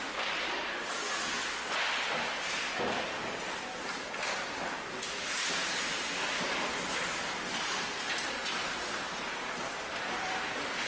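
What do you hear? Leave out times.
Ice hockey play up close: skate blades scraping and cutting the ice, with repeated knocks and thuds from sticks, puck and bodies against the ice, boards and glass.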